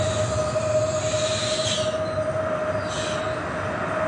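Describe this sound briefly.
An SKM electric multiple unit (unit 27WE008) at the platform, giving a steady high tone over a low rumble.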